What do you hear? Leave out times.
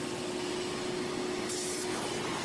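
1995 Hoover Power Drive Supreme upright vacuum running in tool mode, a direct-air machine with an upgraded fan impeller, drawing air through its attached hose.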